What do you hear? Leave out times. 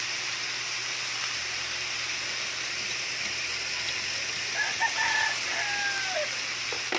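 String beans frying in a wok with a steady sizzle, and a few sharp metal clicks from the spatula against the pan.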